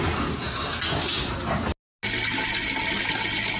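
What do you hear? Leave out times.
A thin stream of water running from an outdoor wall tap and splashing below.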